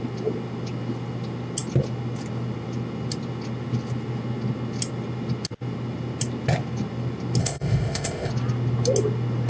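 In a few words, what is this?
computer mouse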